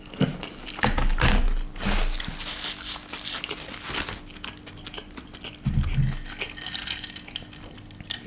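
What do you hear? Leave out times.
Close-miked chewing and biting of a mouthful of charred flat noodles with vegetables.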